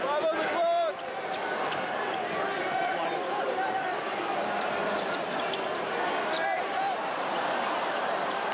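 Live basketball play on a hardwood court: a ball bouncing, with a few sharp clicks, over the steady chatter of a large arena crowd.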